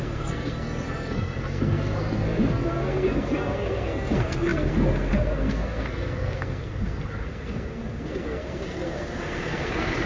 Berlin: Vermessungspunkt Maybachufer / Bürknerstraße - Klangvermessung Kreuzkölln ::: 29.12.2010 ::: 16:29